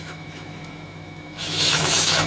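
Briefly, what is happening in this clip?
Curry noodles being slurped and chewed close to the microphone.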